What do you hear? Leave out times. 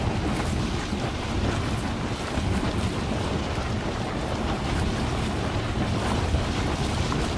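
Large hot spring gurgling constantly: a steady, dense churn of water, heaviest in the low range, without breaks.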